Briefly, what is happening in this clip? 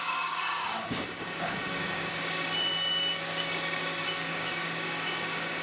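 CNC machining center's automatic tool changer swapping tools.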